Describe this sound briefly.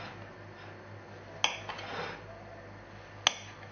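Kitchen knife knocking against a ceramic plate while slicing a soft baked cake: four sharp clicks.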